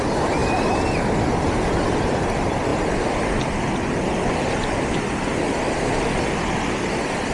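Ocean surf breaking and washing up the beach: a steady rush of waves, with a faint short high call about half a second in.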